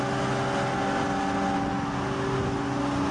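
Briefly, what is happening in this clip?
Gradall G660E's Cummins six-cylinder diesel engine running steadily at a constant speed, with three brief sharp clicks along the way.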